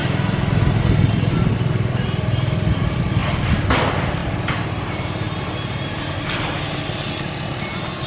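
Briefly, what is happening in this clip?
Road traffic crossing a railway level crossing.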